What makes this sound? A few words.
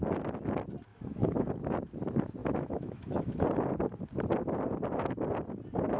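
wind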